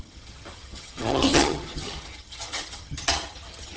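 Clicks, knocks and scraping of a spatula working a mayonnaise-dressed salad in a glass mixing bowl, loudest about a second in and again near the end, with one quiet spoken "okay".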